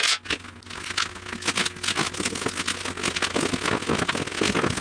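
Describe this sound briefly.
Scraping and knocking of a steel winch mounting plate being handled against the bumper brackets, irregular and uneven.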